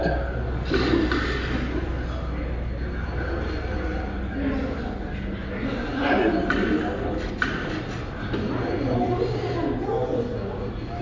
Altstadt-Nord, Köln, Deutschland - Cologne, Museum Ludwig, machines by Andreas Fischer
Inside the museum in the basement area - during an exhibition of sound machines by artist Andreas Fischer.Here a bird house with a metal spiral and a small stick. In the backgound the sound of other machines and visitors.
soundmap nrw - social ambiences, topographic field recordings and art places